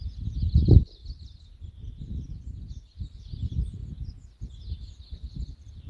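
Wind buffeting the microphone in gusts, with a strong gust about a second in. A continuous high chirping runs behind it.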